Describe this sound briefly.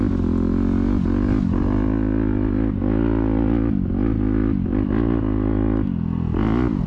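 Yamaha YZ250F's four-stroke single-cylinder engine being ridden hard, its pitch rising and falling over and over as the throttle is opened and closed.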